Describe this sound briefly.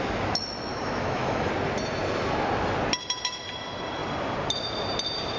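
Metal serving trays being struck and clinked, a series of sharp metallic rings that hang on briefly, over a steady background noise.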